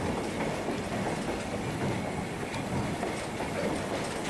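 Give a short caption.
Shay No. 11, a geared steam locomotive, working hard as it pulls the train away, heard from a passenger car behind it. It makes a loud, steady rush of exhaust and running gear, with a few sharp clicks from the wheels on the rails.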